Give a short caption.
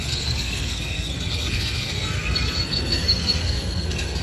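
Several birds chirping and calling, short rising and falling whistled notes overlapping one another, over a steady low background rumble.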